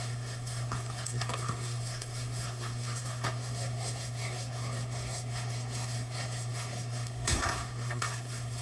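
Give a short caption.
Dried anchovies stir-frying in a little oil in a frying pan, a wooden spoon scraping and turning them with a light sizzle while they fry hard and crisp. Three sharp knocks of the spoon against the pan.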